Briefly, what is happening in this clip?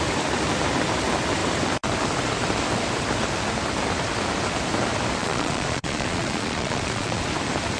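Heavy rain pouring steadily on wet ground, a constant hiss.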